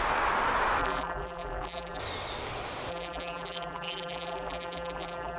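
Outdoor ambience with a few short, high bird chirps. A soft rustling hiss fades out about one and a half seconds in.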